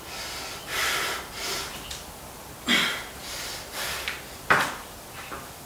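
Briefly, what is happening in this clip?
A woman breathing hard while exercising.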